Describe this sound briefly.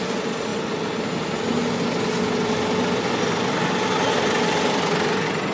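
Vehicle engine and tyre noise heard from inside the cab while driving slowly along a dirt site road.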